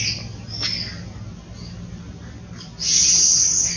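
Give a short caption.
Several short, high-pitched animal calls.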